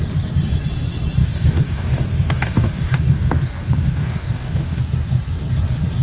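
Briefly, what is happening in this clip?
Steady low rumble of the boat's engine idling.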